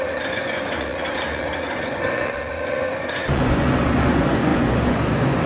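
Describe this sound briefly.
A metal rolling mill running with a steady geared hum and two brief high squeaks as a copper-and-silver mokume gane billet is rolled.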